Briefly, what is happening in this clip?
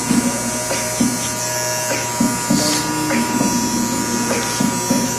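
Andis Master electric hair clipper buzzing steadily as its blade cuts short hair at the back of the neck.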